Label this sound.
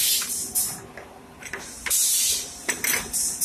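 moulding machine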